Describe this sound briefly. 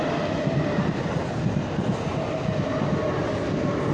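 Kintetsu red-and-cream electric commuter train passing close by, its wheels clattering over the rail joints.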